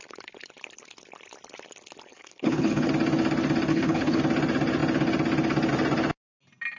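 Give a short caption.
Water squirting from a small tanker spout and splashing on soil with a steady hiss.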